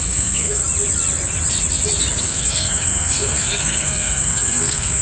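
Steady high-pitched insect chirring, with many short bird chirps scattered over it.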